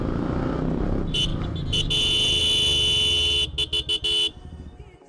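Motorcycle engine and wind noise while riding, then a vehicle horn sounding loudly: held for about two seconds, then a few quick toots.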